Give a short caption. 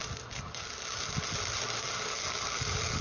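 Electric arc welding on the steel barn-door track.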